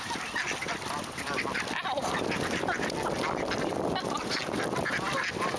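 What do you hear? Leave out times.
A feeding flock of ducks and geese: ducks quacking and geese honking.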